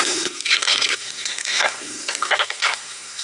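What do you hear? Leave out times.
A portable gas camp stove being set up by hand: a string of sharp clicks, clinks and knocks as its metal and wooden parts and a gas canister are handled and fitted.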